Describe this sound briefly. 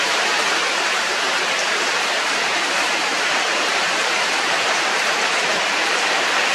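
Steady, even rushing of water, unchanged throughout, with no other sound standing out.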